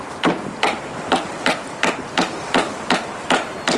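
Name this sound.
hammer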